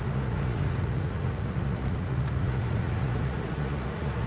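A steady low machine hum under an even rush of noise.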